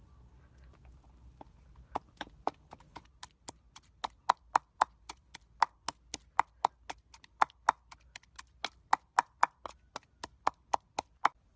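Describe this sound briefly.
Wooden pestle pounding chilies and shallots in a clay mortar.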